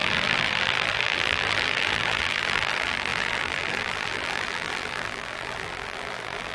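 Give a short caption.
Hornby OO gauge Class 390 Pendolino model train running past on the layout.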